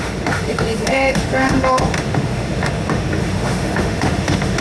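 Wooden spatula knocking and scraping on a flat griddle as scrambled eggs are stirred: quick, irregular taps over a steady low hum from the stove's vent fan.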